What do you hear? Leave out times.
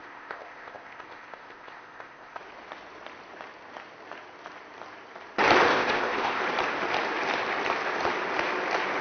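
A large audience applauding at length in a parliament chamber, a dense sustained clapping.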